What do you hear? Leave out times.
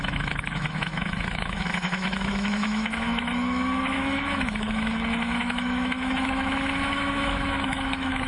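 Kawasaki ZX-12R inline-four engine under way at track speed, with heavy wind rush on the bike-mounted microphone.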